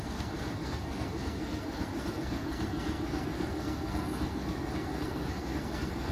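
Train running on the rails: a steady rumble of wheels and carriages with a light clatter and a low hum.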